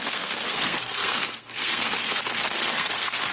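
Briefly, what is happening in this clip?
Thin white wrapping paper crinkling and crumpling continuously as it is pulled off a cylindrical model shell casing.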